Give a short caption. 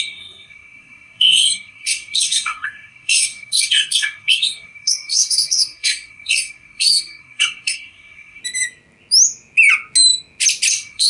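Oriental magpie-robin (kacer) singing loudly: a varied string of short, sharp whistles and chattering notes.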